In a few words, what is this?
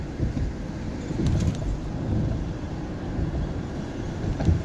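car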